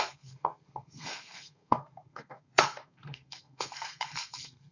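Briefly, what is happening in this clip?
Cardboard hockey card box being torn open and its foil-wrapped packs handled: irregular crackling, crinkling and tearing of card and wrapper.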